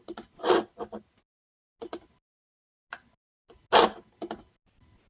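Scattered clicks and taps of a computer keyboard and mouse as screen sharing is started, a handful of separate strokes with the loudest about four seconds in, heard over a video call with dead silence between them.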